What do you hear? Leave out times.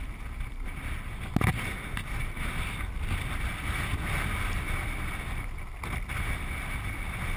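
Land yacht under sail across a dry lake bed: a steady rush of wheels rolling on the hard playa and wind over the camera.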